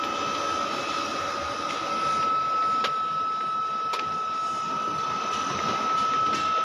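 Steady high-pitched machine whine held on one pitch over a dense, even rushing noise, with a few faint clicks.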